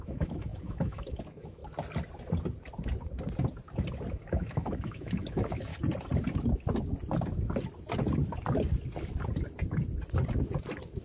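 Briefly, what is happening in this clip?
Water slapping and splashing against the hull of a small boat moving across floodwater, with gusty wind buffeting the microphone. There are uneven low thumps and no steady engine tone.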